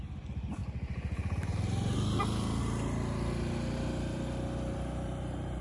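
Motor scooter passing along the road: its engine grows louder, is nearest about two and a half seconds in, then fades away.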